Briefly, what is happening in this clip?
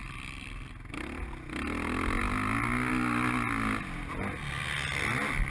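Motocross bike engine revving hard as it is ridden around a dirt track, its pitch climbing and dropping again and again with throttle and gear changes. Its level drops.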